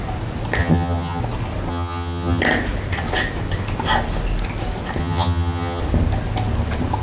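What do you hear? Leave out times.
German Shepherd–Chow Chow mix dog eating raw meat and cooked pork from a glass bowl.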